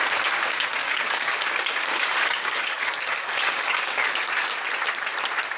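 Theatre audience applauding: dense clapping that slowly fades.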